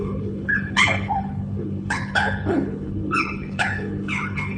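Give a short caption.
Husky puppies yipping and giving short, high-pitched little barks as they play-wrestle, in scattered calls that fall in pitch.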